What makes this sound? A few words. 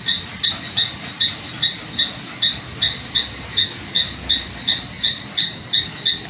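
insect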